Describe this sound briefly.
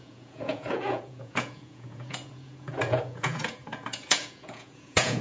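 Aluminium cooking pot and lid being handled on a gas hob.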